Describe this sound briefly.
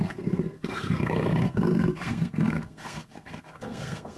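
Jaguar's sawing roar.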